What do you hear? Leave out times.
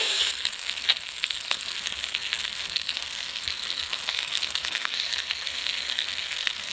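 A whole masala-coated fish sizzling in hot oil on a flat pan as it is turned over with a ladle.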